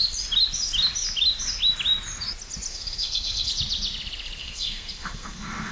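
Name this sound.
songbirds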